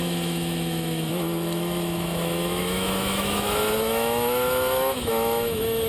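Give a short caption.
Kawasaki ZX-10R's inline-four engine heard from a camera mounted on the bike, ridden hard on a race track.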